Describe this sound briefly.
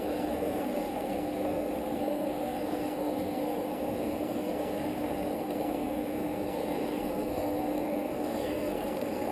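Steady machine hum with one constant low tone over an even rush of falling water, from the hydroelectric power station and its weir; it does not change at all.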